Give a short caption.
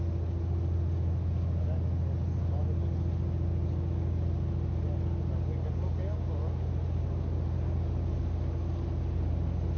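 A boat's engine running steadily at cruising speed: a constant low drone with an even hum, heard from on board.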